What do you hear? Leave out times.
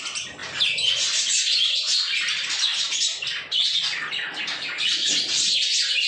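A flock of budgerigars chattering and warbling continuously, many high chirps overlapping.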